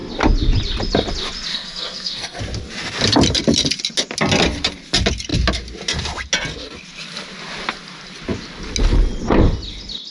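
Irregular knocks and clunks, the loudest about three and nine seconds in, with small birds chirping.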